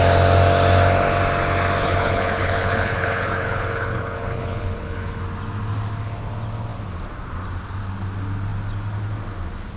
the sound of traffic
here a single car followed by a motorbike
Project - Klangraum Our - topographic field recordings, sound objects and social ambiences